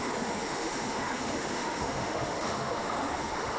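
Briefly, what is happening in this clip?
Steady rushing of floodwater.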